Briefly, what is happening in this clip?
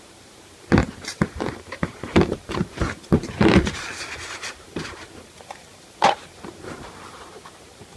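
Hard plastic clicks, taps and clatters as a toy plastic bento box is handled: its lid clips unsnapped, the lid lifted off, and the box set down on a table.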